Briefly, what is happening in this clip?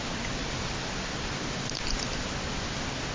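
Steady background hiss.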